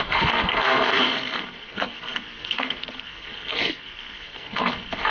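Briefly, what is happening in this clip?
Small snowblower engine being cranked by several pulls on its rebuilt recoil starter cord, each pull a short whirring burst of the engine turning over. It does not catch: the cold engine is not firing, which the owner takes to need starting fluid.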